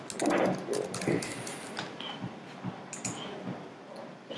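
Typing on a computer keyboard: a few scattered keystrokes.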